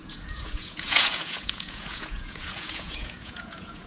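Brief hiss about a second in as oyster-sauce marinade, basted onto a squid head roasting on a bamboo spit, drips onto the hot charcoal. Faint bird chirps and outdoor background sound run through it.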